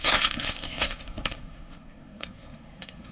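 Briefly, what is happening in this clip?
Foil wrapper of a trading-card pack crinkling and tearing open, in three bursts.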